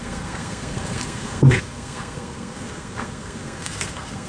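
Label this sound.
glue bottle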